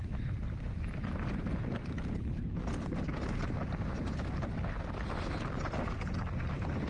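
Enduro mountain bike ridden fast down a dirt trail: a steady rush of wind on the microphone with a low rumble of tyres over rough ground, and a constant patter of small knocks and rattles from the bike.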